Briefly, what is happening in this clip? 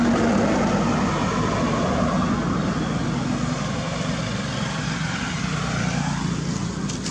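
Motor vehicles passing by on a road, each one swelling and fading with a falling pitch as it goes past.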